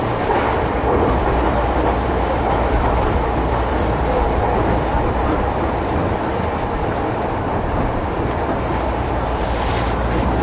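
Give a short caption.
Tokyo Metro 10000-series electric train running on the line.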